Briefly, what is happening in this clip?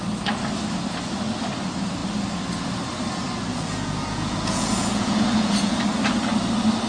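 JCB 3DX backhoe loader's diesel engine running under hydraulic load as the backhoe bucket digs into hillside earth, with scattered knocks and clatters of stones and soil.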